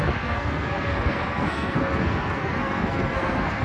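Wind on a handheld microphone outdoors: a steady rushing noise with a fluttering low rumble.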